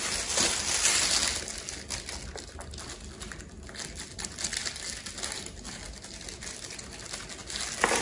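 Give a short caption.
Disposable plastic food-prep gloves crinkling as hands flip raw turkey cutlets and rub seasoning into them.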